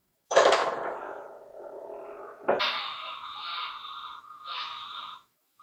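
Metal knocks as a long 4140 pre-hard steel bar is shifted and re-seated in a milling-machine vise, the bar ringing on after each knock. Two main knocks, about half a second in and near three seconds, and a shorter one near the end.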